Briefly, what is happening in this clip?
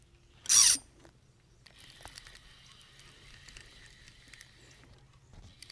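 Water splashing and handling sounds around a fishing kayak as a spinning rod is cast and reeled. A small smallmouth bass splashes as it is brought to the boat and lifted from the water.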